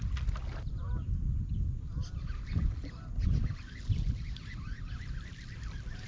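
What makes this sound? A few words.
kayak paddle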